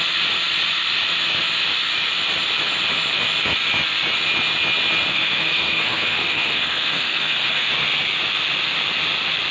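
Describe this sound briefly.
Electric angle grinder with a sandpaper wheel running steadily against the steel soleplate of a clothes iron, sanding off burnt-on, stuck residue: a loud, continuous high hiss of abrasive on metal.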